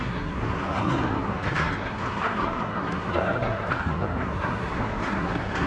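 Hockey game play: steady rink noise with sharp clacks of sticks and puck scattered throughout.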